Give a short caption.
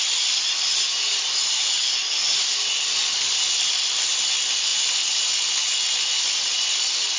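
Electric angle grinder with an abrasive cutoff wheel cutting into the steel of a U-joint held in a vise. It runs continuously as a loud, steady grinding noise with a high whine.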